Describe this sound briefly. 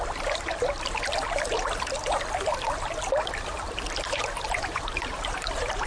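Aquarium water trickling and splashing steadily, as the filter's return stream falls into the tank and breaks the surface.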